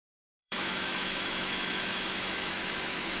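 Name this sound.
exhaust blower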